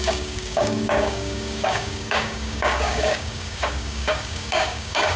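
Metal ladle stirring and scraping crushed chili frying in oil in a frying pan, with about two scraping strokes a second over a low sizzle.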